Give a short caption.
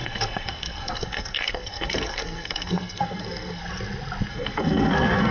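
Scuba diver breathing through a regulator underwater.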